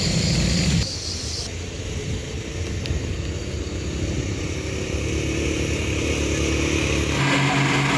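Low, steady rumble of vehicle engines on the road. About three-quarters of the way through, a truck's engine comes in louder and holds a steady low hum as the truck approaches.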